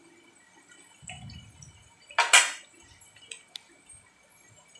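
Batter-coated cauliflower pieces deep-frying in hot oil, a faint sizzle and bubbling. About two and a half seconds in comes one short, louder burst of hiss.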